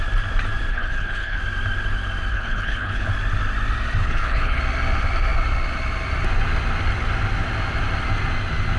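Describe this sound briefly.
Triumph Tiger motorcycle engine running on a rough dirt track, its pitch drifting up and down as the revs change, under a heavy low rumble of wind on the helmet microphone. A few sharp knocks come from bumps in the track.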